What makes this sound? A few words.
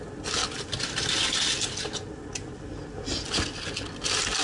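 cabbage leaves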